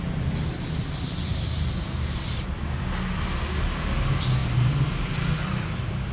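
Aerosol spray paint can hissing: one long spray of about two seconds, then two short bursts near the end, over a steady low rumble.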